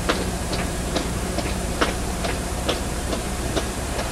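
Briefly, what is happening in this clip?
Footsteps of a sailor colour guard marching on pavement.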